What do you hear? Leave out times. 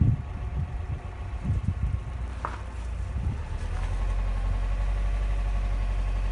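Car engine idling and creeping forward at walking pace, a steady low hum heard from inside the car.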